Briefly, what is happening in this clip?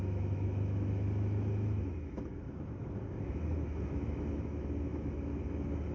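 Triumph Tiger Explorer XRx motorcycle's three-cylinder engine running steadily under way.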